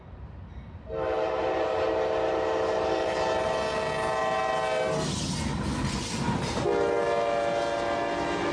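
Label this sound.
freight train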